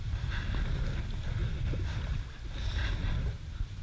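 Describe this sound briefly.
Kayak paddling.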